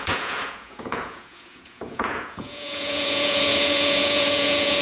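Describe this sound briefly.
Quick light hammer taps driving a tight-fitting metal sleeve into a 10 mm hole in a plywood board.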